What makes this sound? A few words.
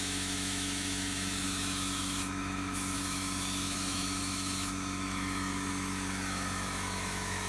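spray gun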